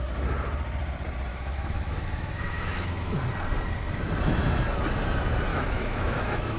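Kawasaki Versys-X 300's parallel-twin engine running under way, a steady low hum beneath rushing wind and road noise on the microphone.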